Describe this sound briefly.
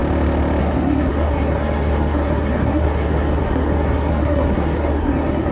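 Yamaha XT225 Serow's air-cooled single-cylinder four-stroke engine and exhaust running at a steady cruising speed while the bike is ridden on the road, heard from on board.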